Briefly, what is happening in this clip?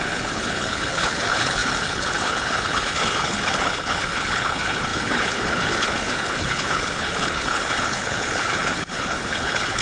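Steady rush of sea surf on a rocky shore.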